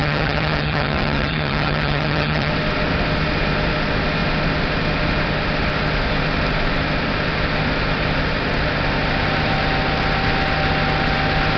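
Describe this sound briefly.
City bus engine running steadily under way, heard from inside the passenger cabin with the engine hatch open, mixed with road noise.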